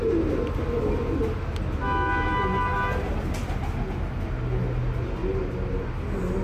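Domestic pigeons cooing continuously in a low, wavering murmur. About one and a half seconds in, a steady horn-like tone sounds for about a second.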